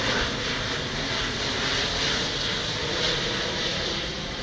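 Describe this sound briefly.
Airliner flying low overhead on approach to land.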